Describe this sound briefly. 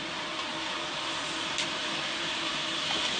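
Flameless heater of a self-heating ration pack reacting with the added water: a steady hiss that slowly grows louder.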